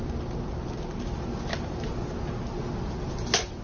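Handling of plastic DVD cases: a few faint clicks, then one sharper tap of a case about three and a half seconds in, over a low steady room hum.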